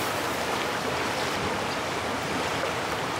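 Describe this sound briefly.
Steady rush of a flowing river.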